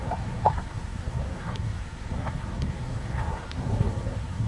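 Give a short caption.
Muffled underwater sloshing and rumbling picked up by a compact camera sealed in a soft waterproof bag, swelling and easing irregularly, with scattered faint clicks.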